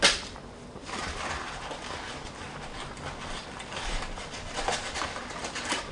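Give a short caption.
Kitchen counter handling sounds.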